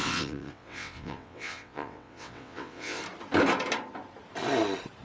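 Hand socket ratchet clicking in repeated strokes, roughly one or two a second, as bolts on the van's underbody guard are undone.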